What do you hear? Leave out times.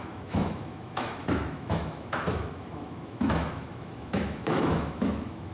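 Repeated punches landing on striking targets (a held pad, a makiwara board and a sandbag) during makiwara conditioning, with several people striking at once.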